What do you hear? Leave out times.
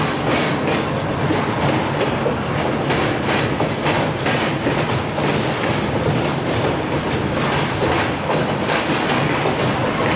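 Empty log flatcars of a diesel-hauled freight train rolling over a steel railway overpass: a steady rumble of wheels with a continuous clatter of clicks and knocks as the trucks pass over the bridge.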